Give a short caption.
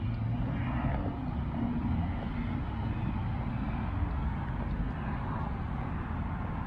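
City road traffic: cars passing on the street, a steady rumble of engines and tyres.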